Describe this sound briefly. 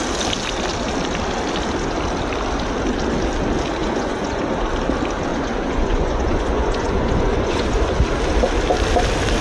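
Steady rushing of a river flowing over rocks.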